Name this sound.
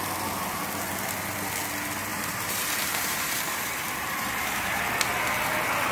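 grill sizzle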